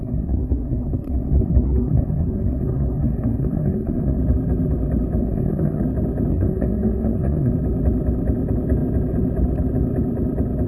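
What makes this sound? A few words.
boat engine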